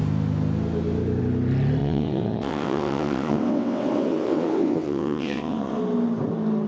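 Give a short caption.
Ferrari 599's V12 engine revving and accelerating, its pitch climbing and falling in repeated pulls.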